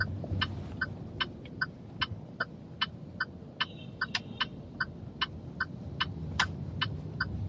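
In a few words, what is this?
turn signal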